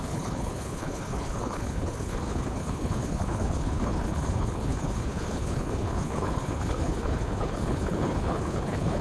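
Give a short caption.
Model airplane engine running with its two-blade propeller spinning, a steady propeller buzz with a faint high whine.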